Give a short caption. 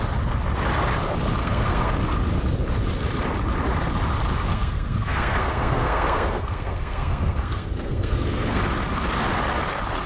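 Wind buffeting the microphone of a skier's camera during a downhill run.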